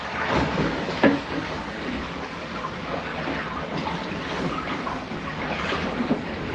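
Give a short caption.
Steady rushing noise of a sailing catamaran working through rough seas, heard from inside the hull, with a few short knocks and clunks as bilge hoses and fittings are handled.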